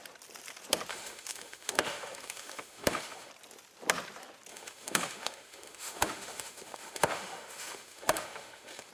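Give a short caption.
Mini parang chopping into a frozen ash branch.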